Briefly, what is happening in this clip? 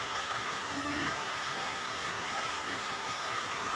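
Steady rush of stream water running over rocks, with a thin, even high tone held through it.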